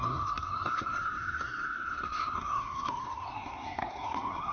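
Emergency vehicle siren wailing, its pitch slowly rising and falling, dipping lowest about four seconds in before climbing again. Several sharp knocks sound over it, the loudest just after the dip.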